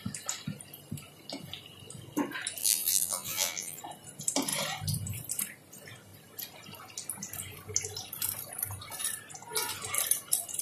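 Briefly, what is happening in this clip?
Battered green chillies deep-frying in hot oil in an aluminium kadhai, the oil bubbling and sizzling, with irregular scrapes and clinks of a wire skimmer against the pan as the pakoras are stirred and lifted out.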